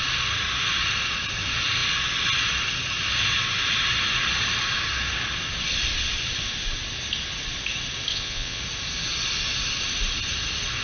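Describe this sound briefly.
Gravity-feed spray gun hissing steadily as it sprays primer onto a car body.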